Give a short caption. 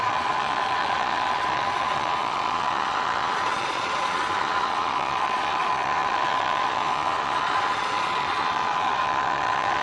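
Electric heat gun blowing hot air steadily into a plastic shell.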